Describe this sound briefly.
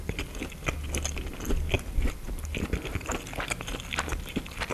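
Close-miked eating of an empanada: a bite into the crisp pastry.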